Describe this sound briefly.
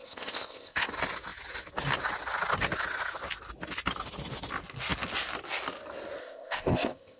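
Irregular scrapes, clicks and knocks as the metal lamp parts are handled in a tray.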